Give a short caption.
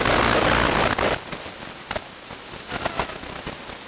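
Steady outdoor hiss, with faint distant shouts from the field.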